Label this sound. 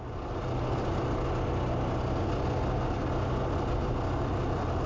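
snowmobile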